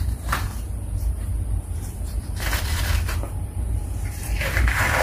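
Skin being peeled by hand off a raw sole: a faint tearing rustle, with a light click about half a second in.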